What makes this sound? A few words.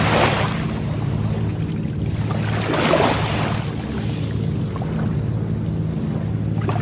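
sea waves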